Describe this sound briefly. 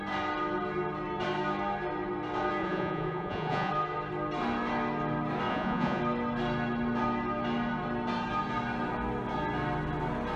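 Full peal of six swinging church bells tuned G♯, B, D♯, F♯, G♯ and E. Their strokes overlap in a steady, irregular stream, each ringing on long after it is struck.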